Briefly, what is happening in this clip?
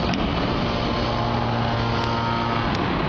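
Anyang open-die hydraulic forging press working hot steel: loud, steady machinery noise with hums that come and go and occasional light clicks.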